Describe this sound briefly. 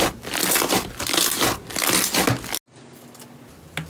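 Slime pressed and squeezed by hand in a plastic tub, giving quick runs of sharp sticky pops and crackles as trapped air bursts out.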